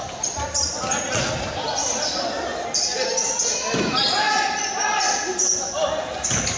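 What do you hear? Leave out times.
A basketball being dribbled on a hardwood gym floor, with sneakers squeaking and background voices echoing in a large gym.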